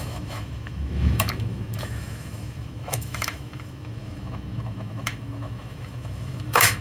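Plastic clips of an MSI GE76 Raider's bottom cover clicking loose as a plastic pry tool works along the seam: a few faint scattered clicks, then one loud sharp snap about six and a half seconds in.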